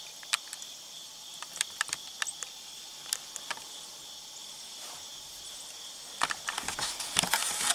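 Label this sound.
cricket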